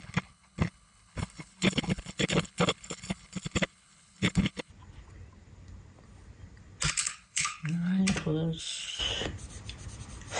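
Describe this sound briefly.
Felt-tip marker colouring in squares on a savings tracker: faint scratching of the tip.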